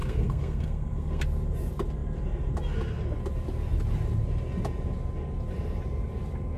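Cab interior of a fully electric refrigerated truck moving off at low speed: a low, steady rumble of tyres and drivetrain with no engine note, a faint steady hum, and scattered light clicks and rattles.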